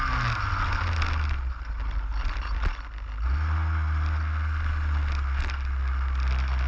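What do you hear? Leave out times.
Racing kart engine from on board at full race speed, its pitch climbing along each straight and falling back into the corners.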